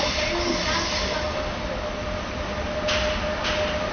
Soundscapes > Urban
Train Passing by in the Train Station
Train passing by while at the platform of Padova railway station
announcement, platform, train, station, field-recording, railway, railway-station